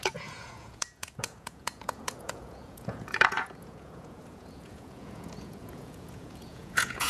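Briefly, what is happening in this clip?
Meat frying in fat in a soldier's mess-tin pan on campfire embers: scattered sharp pops and crackles.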